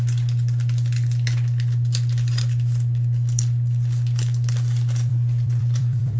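Packaging being crinkled and torn by hand as a small boxed item is opened, faint scattered rustles and clicks over a steady low hum.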